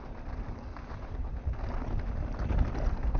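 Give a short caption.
Mountain bike rolling fast over a rocky dirt trail: tyres crunching over gravel and rock.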